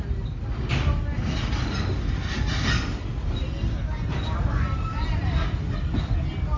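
Steady low rumble of a moving heritage railway passenger coach, heard from inside the car.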